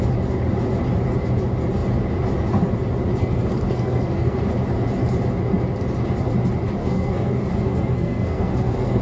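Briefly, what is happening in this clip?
ČD class 854 diesel railcar running steadily along the line, heard from its driver's cab: the engine's even drone mixed with the rumble of wheels on rail, with a thin steady high whine over it.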